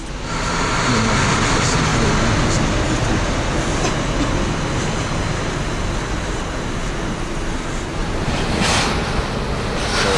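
Steady city street traffic noise from passing vehicles, with a brief hiss about eight and a half seconds in.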